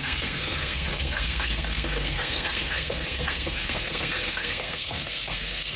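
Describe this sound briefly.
Wire balloon whisk stirring flour into chiffon cake batter in a bowl: a steady soft scraping and swishing, broken by three brief pauses.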